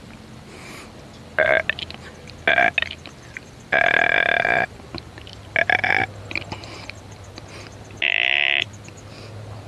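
A deer calling: five short, pitched calls a second or two apart, the one about three and a half seconds in lasting about a second and the loudest near the end.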